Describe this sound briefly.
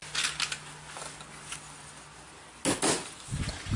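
A small lead hammer tapping flat horseshoe nails into a wooden workboard at the lead came joints, pinning the leadlight panel tight: a few sharp, spaced taps.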